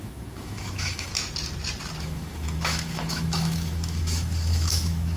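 Scissors cutting a paper cutout, a few faint separate snips over a faint low hum.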